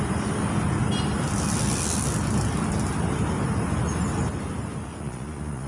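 Steady low rumble of road traffic, with a brief high hiss about one and a half seconds in.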